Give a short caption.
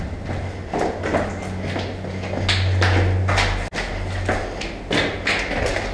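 Hurried footsteps and scuffs on concrete stairs, with irregular knocks and thuds, over a low drone that comes and goes.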